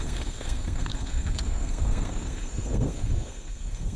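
Mountain bike rattling down a rough dirt trail: tyres rumbling over dirt and roots, and the bike clattering with irregular knocks and a few sharp clicks, over wind rumble on the microphone.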